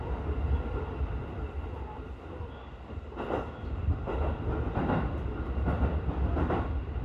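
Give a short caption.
Electric commuter train running between stations, heard from inside the car.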